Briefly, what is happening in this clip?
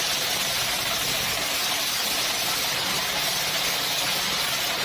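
Homemade table circular saw ripping a coconut-palm (glugu) plank, steady cutting noise from the blade in the wood over the continuous chugging of the engine that drives it.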